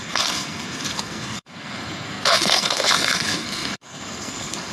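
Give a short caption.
Sharp cracks and snaps of wood breaking.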